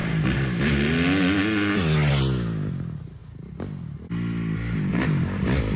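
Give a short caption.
Honda CRF250R dirt bike's four-stroke single-cylinder engine revving hard and shifting as the bike rides past and away several times. Its pitch climbs and drops over and over, loudest as it comes close.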